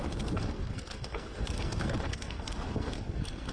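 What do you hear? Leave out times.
Mountain bike riding fast down a dirt singletrack: a steady, irregular clatter and rattle of the tyres, frame and suspension over rocks and roots, over a heavy low rumble.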